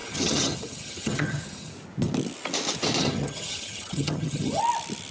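BMX bike rolling on concrete skatepark ramps: tyres rolling and the rear hub's freewheel ratcheting while the rider coasts, with a few sharp knocks as the bike takes off and lands.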